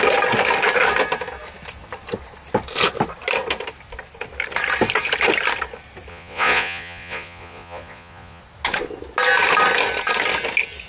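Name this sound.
snail shells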